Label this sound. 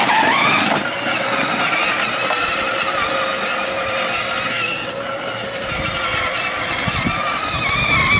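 toy ride-on motor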